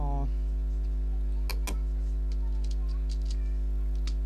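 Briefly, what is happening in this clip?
Steady electrical mains hum picked up by the recording microphone.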